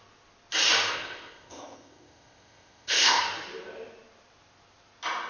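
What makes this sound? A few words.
roof rack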